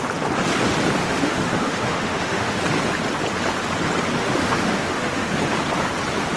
waves of Nida, water on breaker #1
waves of Nida water sounds